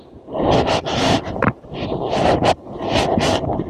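Close, irregular rustling and scraping in several short bursts: clothing rubbing over a chest-mounted phone camera as the wearer moves about.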